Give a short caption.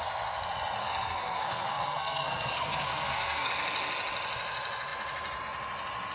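Realtrack Class 156 model diesel multiple unit running past, its DCC sound decoder playing diesel-engine sound through the model's small speaker over the rattle of its wheels and motor on the track.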